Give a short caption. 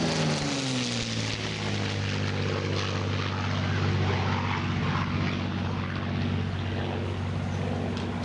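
Supermarine Spitfire flying low past.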